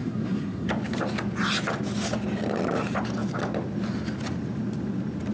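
Paper pages of a picture book rustling and flapping as they are turned by hand, the louder rustles about one and a half and two and a half seconds in.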